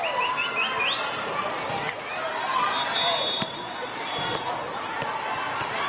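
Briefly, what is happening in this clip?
Volleyball match in a large, echoing hall: players' and spectators' shouts and cheers, volleyball hits and sneaker squeaks on the court, and several short, high referee whistles from the courts.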